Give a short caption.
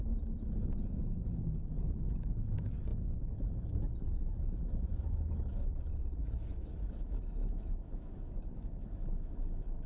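A vehicle driving on concrete runway pavement makes a steady engine and tyre noise with occasional light knocks.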